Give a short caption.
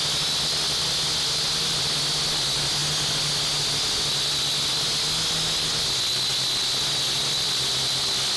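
UDI U818A-1 quadcopter's motors and propellers running in flight, heard up close through its onboard camera: a loud, steady high-pitched whine over a lower buzz, wavering slightly in pitch as the drone manoeuvres.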